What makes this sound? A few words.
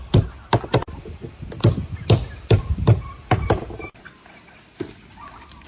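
stick striking branches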